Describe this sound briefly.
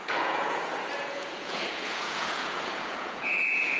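Game noise in a large hall.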